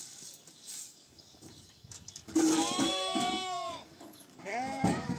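Livestock bleating: one long bleat about two and a half seconds in, then a shorter one near the end.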